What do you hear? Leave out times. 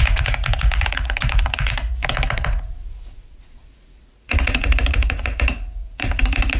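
Typing on a DrunkDeer A75 75% keyboard with linear-feeling Hall-effect magnetic switches, in a plastic case with a metal plate.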